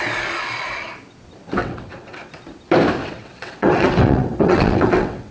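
A hand-held power tool spinning an abrasive stripping disc winds down over the first second, its pitch falling. Then come scattered clunks and rattles of tools and metal being handled, a sharp knock about three seconds in and a busier cluster of knocks about a second later.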